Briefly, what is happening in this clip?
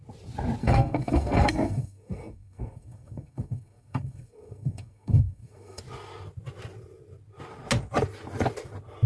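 Irregular knocks, scrapes and rustling as hands work the plastic fittings, hoses and metal fixing bracket of a kitchen mixer tap under the sink.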